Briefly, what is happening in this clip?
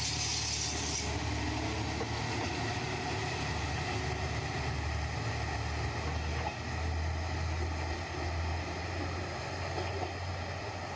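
Diesel railcar engine running with a steady low hum as the train moves.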